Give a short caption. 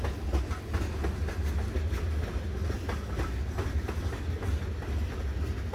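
Freight cars of a manifest train rolling past: a steady rumble with the clickety-clack of wheels over rail joints.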